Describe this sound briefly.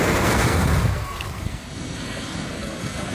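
Surf breaking and washing up a sandy beach, with wind rumbling on the microphone.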